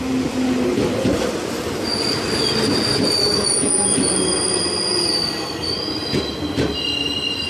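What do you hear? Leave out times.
JR Central 311 series electric train pulling into the station and braking to a stop.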